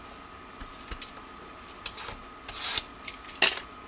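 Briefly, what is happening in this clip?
Trading-card boxes and foil packs being handled and opened: scattered clicks, rustles and crinkles.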